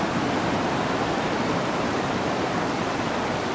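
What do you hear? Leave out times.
River water rushing over boulders at small falls and rapids, a steady even rush with no break.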